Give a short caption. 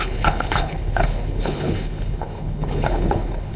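Screwdriver working small screws out of a smart lock's handle mechanism: light, irregular metallic clicks and ticks of the tip and screws against the housing.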